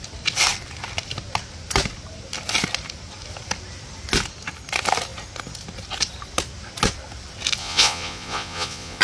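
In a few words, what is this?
coconut chopping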